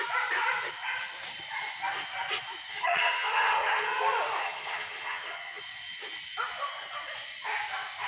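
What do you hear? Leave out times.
Hunting dogs barking and yelping in short bursts on a wild boar hunt.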